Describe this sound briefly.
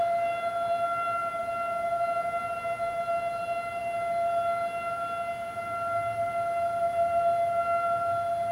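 Federal Signal 2001-AC rotating outdoor warning siren sounding its single steady tone at full speed, heard from indoors.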